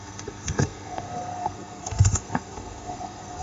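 A few faint computer-keyboard keystrokes typed in short pairs, over a faint steady hum.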